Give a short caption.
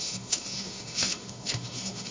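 Light handling noises: scattered small clicks and taps.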